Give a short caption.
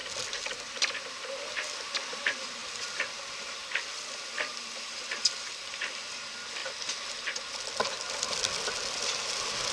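Steady hiss of wind and sea spray around a sailing yacht's cockpit in rough water.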